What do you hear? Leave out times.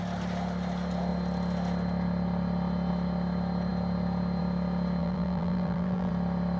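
Tractor-driven wood chipper running with a steady, loud hum.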